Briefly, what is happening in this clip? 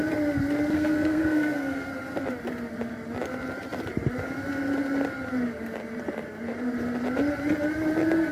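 Electric drive motors of a Magic Mobility Extreme X8 power wheelchair whining as it drives along a rough dirt track, the pitch sliding up and down with speed and load. Scattered knocks and rumble come from the wheels going over the bumpy ground.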